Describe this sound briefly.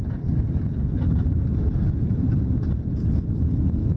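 Airliner cabin noise: a loud, steady, low rumble of the jet engines and the airflow past the fuselage, heard from inside the cabin.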